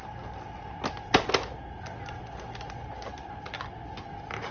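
Scattered light clicks and taps of small hard plastic pieces being handled: beads and little clear plastic cases knocking against a plastic craft-kit tray, the sharpest click about one and a half seconds in.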